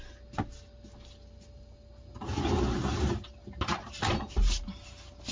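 White plastic portable toilet being handled and lifted out of a small tiled shower stall: a click, a rustling scrape about two and a half seconds in, then a few sharp knocks and a low thump around four and a half seconds in as it is moved and set down.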